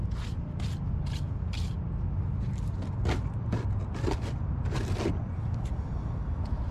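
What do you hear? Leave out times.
Short, irregular scrapes repeated throughout as wet rapid-set concrete is worked and shaped onto a broken concrete curb, over a steady low rumble.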